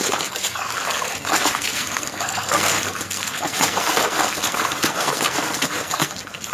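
A wet towel being lifted, plunged and rubbed by hand in a plastic tub of soapy water, with irregular splashing and sloshing and water dripping back into the tub.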